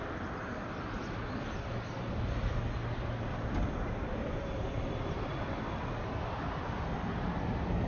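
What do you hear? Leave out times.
Jet engines of an approaching Boeing 777-300ER on final approach: a steady rushing roar that slowly grows louder as the airliner nears.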